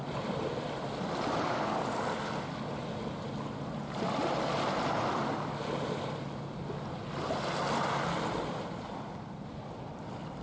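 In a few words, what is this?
waves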